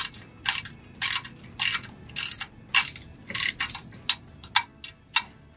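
Ratchet wrench clicking in short runs, nearly two a second, as the handle is swung back and forth to run down the bolts fastening a worm gearbox onto a valve.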